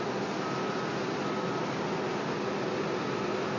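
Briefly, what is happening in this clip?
Steady mechanical drone of an engine or motor.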